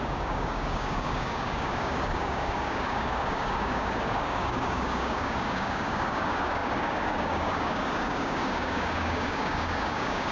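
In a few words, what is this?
road traffic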